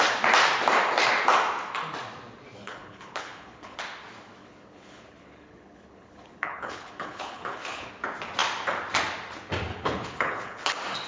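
Table tennis balls clicking off paddles and the table: a dense run of sharp ticks, a lull of a few seconds, then a quick rally of ticks from about halfway through.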